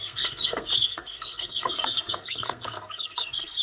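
A brood of young Barred Rock chicks peeping without a break, many short high cheeps overlapping one another, with a few light taps among them.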